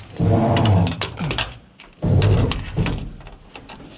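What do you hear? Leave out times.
Knocks and clicks of handling on a corrugated steel roof panel while a tape measure is held against it and marked.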